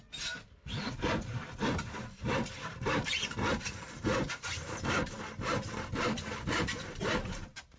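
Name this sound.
handsaw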